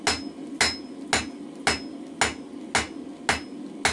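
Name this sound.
hammer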